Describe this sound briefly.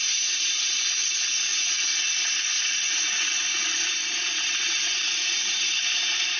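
Steady rushing hiss of a zip line ride: the trolley running along the steel cable, with wind, played back through laptop speakers.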